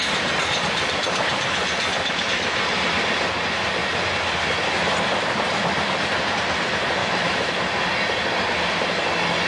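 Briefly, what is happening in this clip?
A CSX coal train's hopper cars rolling past at a steady pace: a continuous rumble and clatter of wheels on the rails, with faint high wheel squeal.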